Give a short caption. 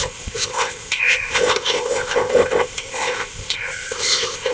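Spoon stirring and scraping a spice paste that is frying and sizzling in oil in a metal pot.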